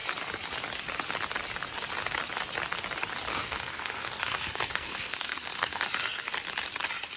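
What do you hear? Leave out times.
Light rain pattering and dripping on leaves: a fine, even crackle of many small drops.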